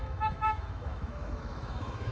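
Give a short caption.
Passing road traffic.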